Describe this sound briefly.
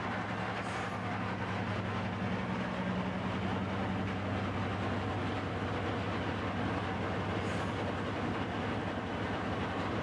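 Class 55 Deltic locomotive's twin Napier Deltic two-stroke diesel engines running with a steady, loud drone.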